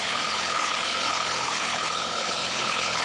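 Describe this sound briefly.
Brush cutter with a nylon-line trimmer head running steadily while cutting grass. Its pitch wavers slightly up and down, over and over, through the whole stretch.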